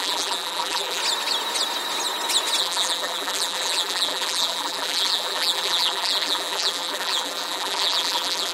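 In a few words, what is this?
bird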